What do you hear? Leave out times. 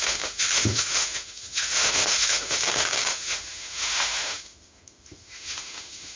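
Bubble wrap crinkling and crackling as hands pull it off a book.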